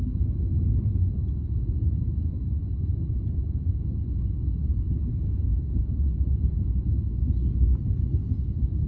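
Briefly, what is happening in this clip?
Running noise of a DSB IR4 electric multiple unit heard from inside the passenger cabin.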